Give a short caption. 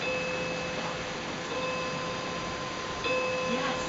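A phone ringing in the background.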